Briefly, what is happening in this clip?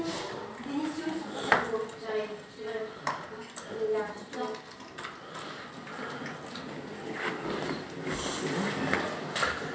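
Indistinct voices of people talking.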